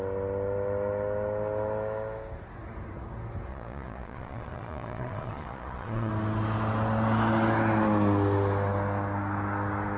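Mazda RX-8's twin-rotor rotary engine through a 3-inch 316 stainless steel catback exhaust, driving by at cruising throttle. A steady drone rises gently in pitch, eases off, then swells as the car passes about seven and a half seconds in, dropping slightly in pitch as it goes by.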